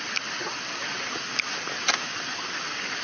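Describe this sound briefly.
Several 14-inch neon sparklers burning together.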